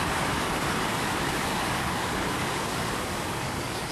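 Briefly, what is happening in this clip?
Steady rushing wind, loud and even throughout.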